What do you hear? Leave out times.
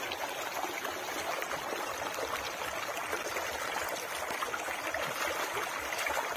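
Stream water flowing and trickling steadily, with a few sharp clicks now and then.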